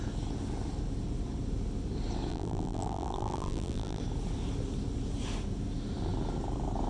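Domestic cat purring close by: a faint, steady low rumble that swells with each breath, about every three to four seconds. A couple of faint clicks from metal knitting needles about halfway through.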